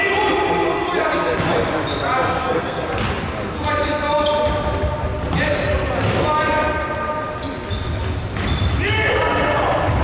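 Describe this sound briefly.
A futsal game in a sports hall: the ball being kicked and bouncing on the wooden floor, with short high shoe squeaks and players shouting to each other, all echoing in the large hall.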